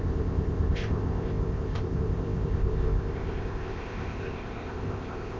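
Diesel dump truck engines running, a steady low rumble with a short hiss about half a second in. The rumble swells louder about two and a half seconds in, then eases a little.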